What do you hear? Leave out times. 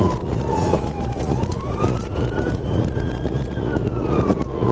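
Police car siren on a slow wail.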